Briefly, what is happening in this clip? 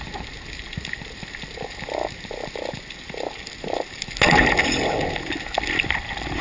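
Underwater sound picked up through a submerged camera: a faint low rumble with scattered sharp clicks, a quick run of soft knocks.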